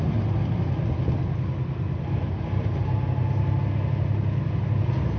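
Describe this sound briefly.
Cummins ISL9 inline-six diesel engine of a NABI 40-SFW transit bus, heard from inside the cabin, running with a deep steady drone.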